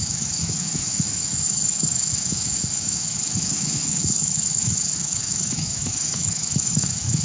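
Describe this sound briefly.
A steady, high-pitched insect buzz, which the walker traces to a group of loud bees that are not honeybees, over a low, uneven rumble.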